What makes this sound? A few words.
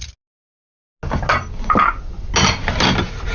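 keys, dishes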